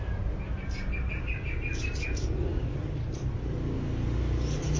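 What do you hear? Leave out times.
Caged weaver bird chirping: scattered short chirps and a brief chattering trill, with sharp clicks in between, over a steady low hum.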